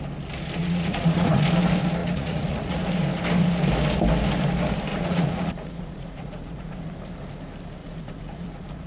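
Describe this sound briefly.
Diesel engines of a road-milling machine and a dump truck, with broken asphalt millings rattling into the steel truck bed. Loud stretches start and stop abruptly, separated by quieter spells.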